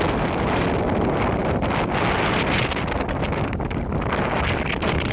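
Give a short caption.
Strong wind buffeting a phone's microphone.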